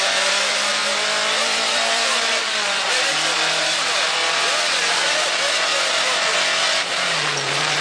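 Rally car engine running hard under load, heard from inside the cabin over a steady hiss of gravel and road noise. The engine note drops about two and a half seconds in and again near the end.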